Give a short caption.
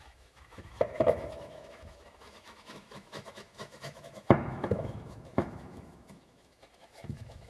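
A small detailing brush scrubbing a soapy painted door jamb and sill in short, irregular bouts of scratchy rubbing, with occasional sharp clicks.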